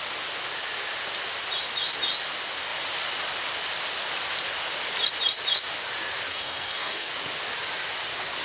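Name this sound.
bird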